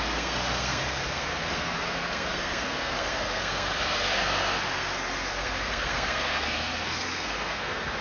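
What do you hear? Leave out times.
Cars driving slowly through deep floodwater, tyres pushing and splashing through it over a steady rush of water, with engines humming underneath.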